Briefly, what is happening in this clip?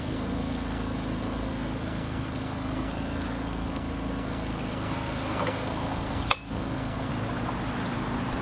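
Batter sizzling as it is poured onto a hot takoyaki griddle, over a steady low hum and street traffic noise. A few light clicks and taps come through now and then.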